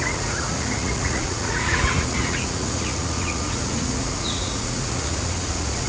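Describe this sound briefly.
Insects chirring in a high, evenly pulsing drone, with a few faint, scattered bird chirps and a steady low hum underneath.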